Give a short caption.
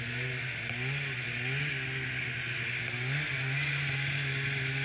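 Polaris snowmobile engine idling steadily.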